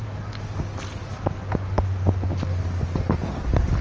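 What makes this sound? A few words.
clicks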